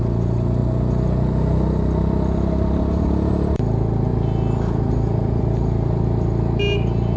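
Car engine and road noise heard from inside a moving car on a hill road: a steady low hum whose note changes abruptly after a brief dip about three and a half seconds in.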